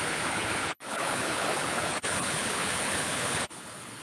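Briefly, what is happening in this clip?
Steady rushing of a waterfall and its rocky stream.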